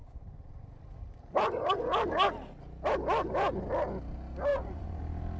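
German Shepherd barking from the front of a moving motorbike: a quick run of barks about one and a half seconds in, another run about three seconds in, and a single bark near the end. The motorbike's engine runs low underneath.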